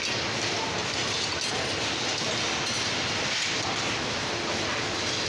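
Automatic glass-vial inspection machine running: a steady dense clatter of conveyor and feed mechanism with glass vials clinking, broken by sharp clicks now and then, the loudest about three seconds in.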